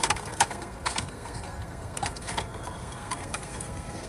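A scattered series of sharp plastic clicks and snaps as the retaining tabs of a dashboard bezel are released and the climate control vent assembly is worked loose by hand.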